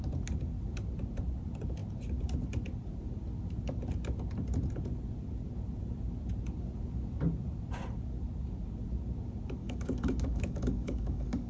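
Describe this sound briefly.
Typing on a computer keyboard.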